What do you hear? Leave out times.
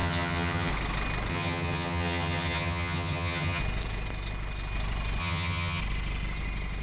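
Detroit Diesel Series 50 four-cylinder diesel engine of a 2000 E-ONE fire truck idling steadily, heard close up, with a thin high whine at times.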